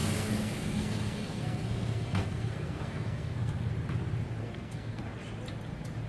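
Street traffic on a wet road: a scooter engine passing with a hiss of tyres on the wet surface that fades after a second or so, over a steady low engine hum, with one sharp click about a third of the way in.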